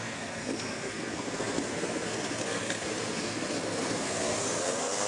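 Motocross dirt bike engine running, then revving up with a rising pitch near the end, over a steady rush of wind on the microphone.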